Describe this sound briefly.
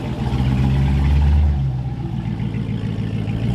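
A 2014 Dodge Challenger R/T's 5.7 HEMI V8 running at idle on its stock exhaust, with a steady low hum.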